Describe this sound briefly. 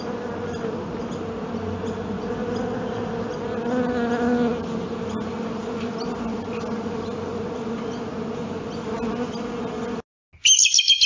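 Wasps buzzing steadily around their open paper comb nest.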